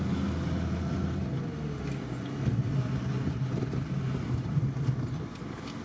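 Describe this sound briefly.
UAZ-469 engine heard from inside the cab, pulling the 4x4 slowly through deep snow.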